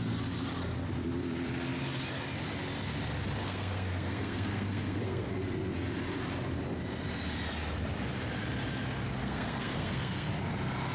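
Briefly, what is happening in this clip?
A procession of motorcycles, sports bikes and cruisers, riding past one after another, their engines running at low road speed with several exhaust notes overlapping. The sound stays steady and loud as bike after bike goes by.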